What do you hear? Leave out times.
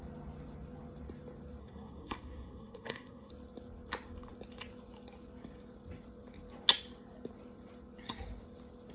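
Raw cornstarch being eaten from a plastic tub with a plastic spoon: irregular sharp crunches as the spoon digs in and the powder is chewed.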